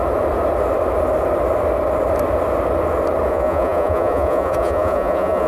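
Steady hiss and low rumble of an Airbus A319-100 jet airliner running, even in level throughout, with a few faint ticks.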